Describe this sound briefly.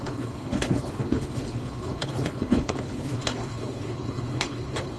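Whole pickle spices dry-roasting on a tawa (flat griddle), with scattered sharp ticks and clicks over a steady low hum.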